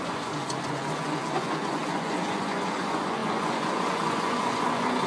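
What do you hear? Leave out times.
Single-deck bus's diesel engine running as the bus moves off slowly, the sound growing gradually louder.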